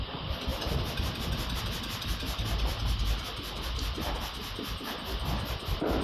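Rubbing and scuffing over a low steady hum, with one short, louder spritz of a hand-pump spray bottle near the end as water is misted onto the primed panels.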